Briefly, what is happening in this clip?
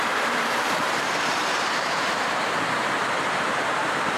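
Steady city street traffic noise.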